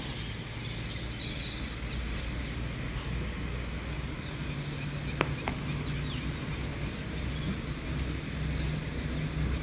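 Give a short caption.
A motor running steadily with a low hum, broken by a few sharp clicks.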